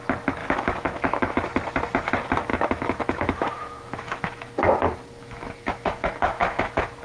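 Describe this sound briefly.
Dry pancake mix being shaken out of its cardboard box and paper liner into a plastic mixing bowl.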